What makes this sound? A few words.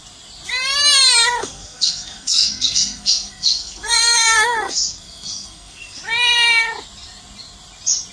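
cat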